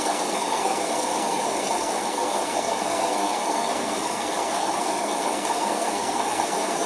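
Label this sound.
washing machine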